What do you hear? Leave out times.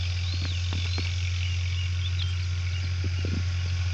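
Open-field ambience: a steady low hum with small birds chirping and a few soft knocks, as a pair of bullocks draws a wooden plough through the soil.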